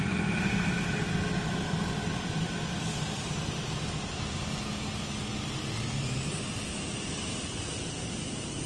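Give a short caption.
Airliner engines and airflow heard from inside the cabin during take-off and climb.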